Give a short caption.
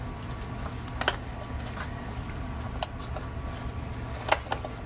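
Hard plastic cover of an RV propane regulator clicking and knocking against the regulator and its brass fittings as gloved hands work it back into place: scattered sharp, irregular clicks.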